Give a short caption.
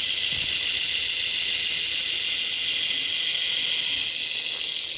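Stock rear cassette hub of a 2010 Fit STR1 BMX freewheeling, its pawls ratcheting so fast they make a steady high buzz. The hub has been tweaked to run louder and is pretty loud.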